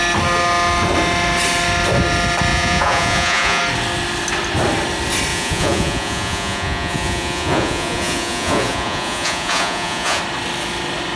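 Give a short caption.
Hydraulic press running in a sheet-metal shop, deep-drawing galvanized steel trays.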